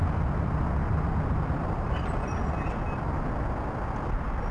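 Steady low rumble of diesel engines, from the excavator working on the demolition and road traffic, with no distinct crashes of falling debris.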